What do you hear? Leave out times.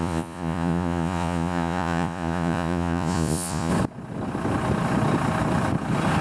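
Volvo EC180D crawler excavator's diesel engine running steadily while its boom and bucket are worked.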